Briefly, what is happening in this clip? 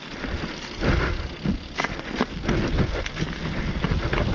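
Mountain bike riding down a leaf-covered dirt singletrack, heard from on the bike: the tyres run over dirt and dry leaves under a steady low rumble, and the bike rattles with many short sharp clicks and knocks over bumps.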